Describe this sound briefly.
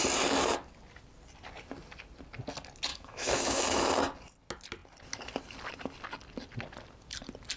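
Close-miked eating.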